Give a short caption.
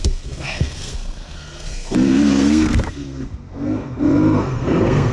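Enduro dirt bike engine revving hard and unevenly on steep hill climbs.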